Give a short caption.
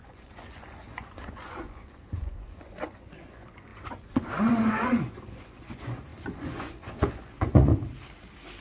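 Unpacking noise: cardboard box and plastic wrap being handled, rustling and crinkling as a padded tripod bag is pulled out and unwrapped, with a few knocks.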